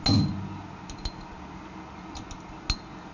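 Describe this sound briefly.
Sharp, irregular cracking clicks from an optimised forged carbon fibre tensile specimen under heavy load in a testing machine: fibres snapping as it nears its breaking point. The cracks come singly with fainter ticks between them.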